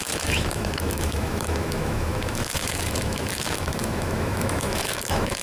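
Clear plastic wrap crinkling around plush cushions as hands press and handle them close to the microphone, in three bouts: at the start, about halfway through, and near the end.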